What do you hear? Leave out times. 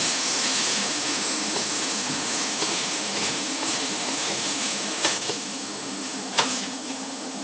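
Chicken and bok choy sizzling in an oiled pan as a spatula stirs them.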